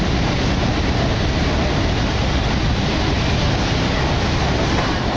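Steady, loud rumble of a moving train heard from inside the passenger car, with no sudden knocks or announcements.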